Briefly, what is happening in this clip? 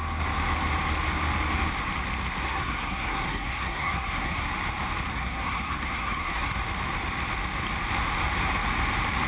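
Great Lakes 2T-1A-2 biplane's 180 hp four-cylinder Lycoming engine and propeller running steadily in flight, heard under the rush of wind past the open cockpit.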